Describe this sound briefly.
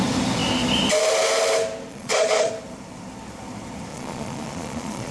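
C2 narrow-gauge steam locomotive standing with steam hissing steadily.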